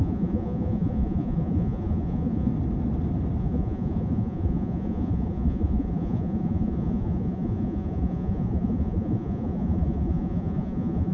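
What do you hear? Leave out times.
Jet airliner cabin noise.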